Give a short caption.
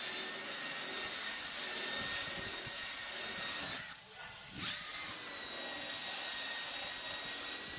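Cordless drill spinning a foam polishing pad against a plastic headlight lens: a steady high motor whine with a hiss of the pad on the lens.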